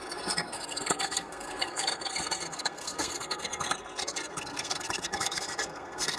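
Wire whisk beating a thin white sauce in a stainless steel saucepan: rapid, steady scraping and clicking of the wires against the pan bottom and sides, keeping the sauce moving as it heats toward a boil.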